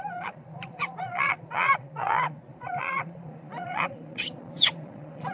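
Baby long-tailed macaque crying in a string of short, wavering calls, about two a second, with a few sharp high squeaks in a pause past the middle before the cries start again.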